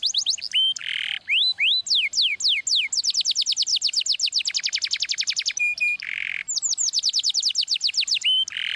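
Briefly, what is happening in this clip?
Domestic canary singing long rolls: rapid trills of high, quickly repeated descending notes, broken by buzzy stretches and short pauses.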